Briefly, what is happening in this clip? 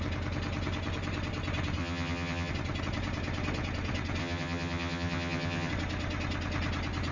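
Fishing boat engine running steadily at a constant speed: an even low drone with a steady hiss over it.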